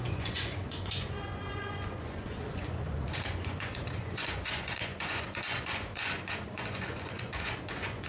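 Irregular metallic clicks and taps from a spanner working the nuts and bolts that hold an electric sewing-machine motor's bracket to the table. The clicks come sparsely at first, then in a quick run through the middle, the loudest a little past halfway.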